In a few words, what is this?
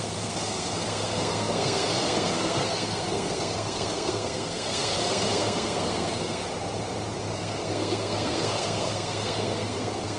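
ocean waves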